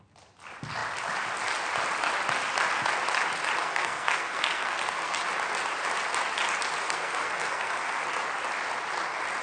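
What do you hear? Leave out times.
Audience applauding.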